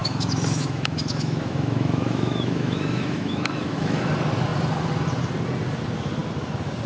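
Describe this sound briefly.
A motor vehicle engine runs steadily in the background as a low, even hum.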